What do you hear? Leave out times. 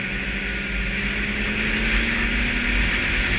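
Snowmobile engine running at speed along a trail.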